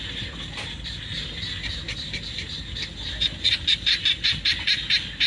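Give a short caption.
Outdoor animal calls: a faint, steady high-pitched calling with scattered ticks.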